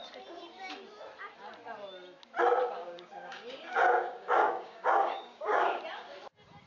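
A shelter dog in its kennel barking loudly: one bark about two and a half seconds in, then four more in quick succession about half a second apart, over people chatting.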